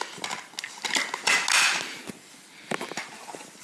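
Plastic DVD case being handled: a series of clicks, rattles and rustles, with the loudest clack about one and a half seconds in.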